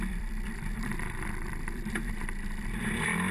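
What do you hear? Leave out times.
ATV engine running as the quad rides a rough dirt trail, its pitch rising and falling with the throttle.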